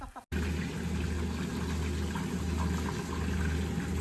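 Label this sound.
frying pan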